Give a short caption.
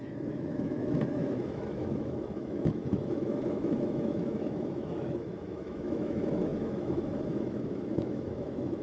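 Steady hum and rolling rumble of a model train's motor car running along the track, carried straight into the camera clamped to it by a magnet, with a few sharp clicks along the way.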